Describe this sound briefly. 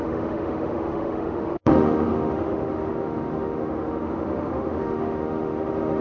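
Paramotor engine and propeller running with a steady drone as the powered paraglider flies.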